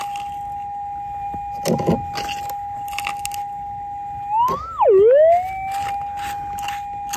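Minelab GPX 6000 metal detector holding a steady threshold tone. About four and a half seconds in, the tone swoops up and then sharply down before settling back: the target signal as a scoop of soil holding a gold nugget is passed over the coil. Dirt and gravel rattle and scrape in a plastic scoop now and then.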